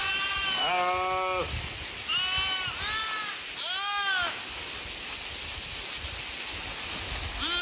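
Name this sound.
sheep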